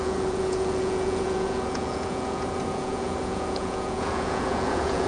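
Mazak Quick Turn Nexus 300-II CNC turning center running with a steady hum and a constant whine, as its turret slide is jogged along the Z axis.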